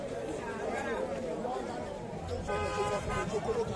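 Many people talking at once in a street crowd, with a vehicle horn sounding one steady note for under a second about three seconds in.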